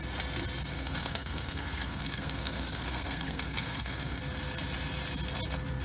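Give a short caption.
Stick arc welding on a steel RV crossmember.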